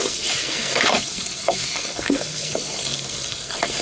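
Water spraying from a watering can's rose onto potted tomato plants: a steady hissing spatter, with a few light knocks, one about half a second in and another near the end.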